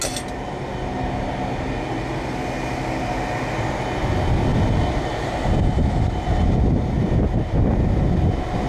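A cutting tool scraping and grinding through the old windshield gasket and sealant in a rough, continuous rumble. There is a sharp click just after the start, and the grinding comes in louder, uneven surges in the second half.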